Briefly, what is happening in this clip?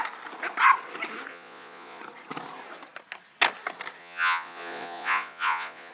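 A small dog barking again and again in short sharp barks, sometimes two in quick succession, over the rolling rumble and clacks of skateboard wheels on a concrete bowl.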